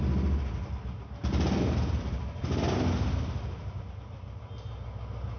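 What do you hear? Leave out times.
Motorcycle engine with an aftermarket exhaust running.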